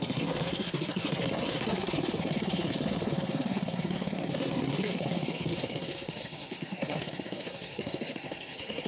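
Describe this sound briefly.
A vintage minibike's Briggs & Stratton 5 hp flathead engine is being started.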